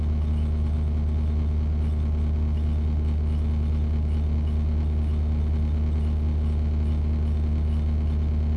Rue Bussy lIndien, Marseille, France - Old Toshiba air conditioning, used book store.
Its full of clicking, squeaking, voices, puppy, impact, laughter.